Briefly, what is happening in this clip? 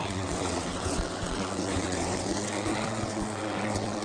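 Battery-powered push lawn mower running steadily, its motor and spinning blade making a continuous hum as it cuts grass.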